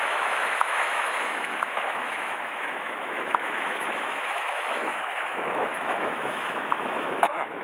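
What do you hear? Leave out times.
Sea water washing against a rocky shore, a steady rushing with no pauses, with a few faint clicks.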